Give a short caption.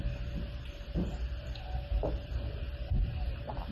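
A few soft clicks and knocks over a faint steady hum.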